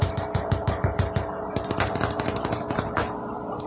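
A grey squirrel's claws clicking on a hard laminate floor as it scampers about: a quick run of ticks that thins out after about a second and a half, with one sharper click about three seconds in. A faint steady hum sits underneath.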